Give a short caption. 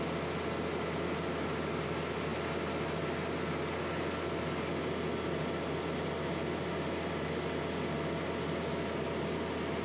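An engine running steadily at high speed after revving up, with a constant hum and rushing noise.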